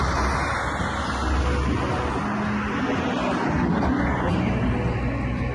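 Road traffic: a vehicle passing on the road close by, loudest at the very start and easing off into a steady low rumble.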